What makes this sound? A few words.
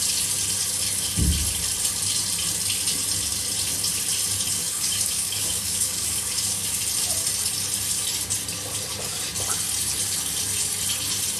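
shower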